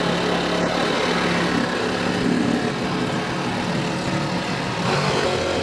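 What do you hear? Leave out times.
A few light knocks.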